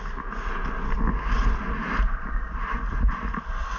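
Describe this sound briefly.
Skis sliding and scraping over snow through a run of turns.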